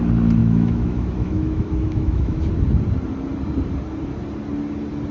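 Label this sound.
vehicle engine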